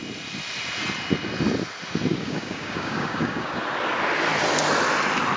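Fendt 514 tractor and McHale round baler working, the engine running steadily under the irregular low knocking of the baler. From about three and a half seconds in, a broad rushing sound swells up and fades again.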